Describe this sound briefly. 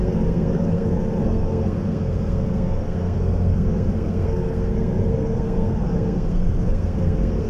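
Car driving along, heard from inside the cabin: a steady low rumble of engine and road noise.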